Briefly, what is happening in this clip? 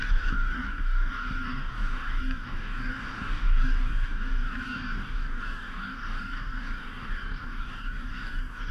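Wind buffeting a GoPro camera's microphone during a downhill ski run, a steady, rumbling rush, with the sound of skis sliding on packed snow.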